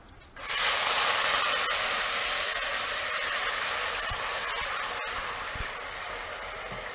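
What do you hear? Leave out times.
Cooked black chickpeas and their cooking liquid poured into hot fried masala in a clay pot.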